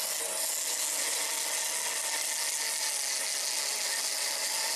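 Electric saw with a freshly fitted blade cutting slowly through a steel offcut: a steady, even running and cutting noise. The saw is slow and not very powerful.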